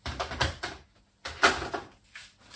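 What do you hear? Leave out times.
Handling noises: a few knocks and scrapes as small objects are set down and a box is fetched.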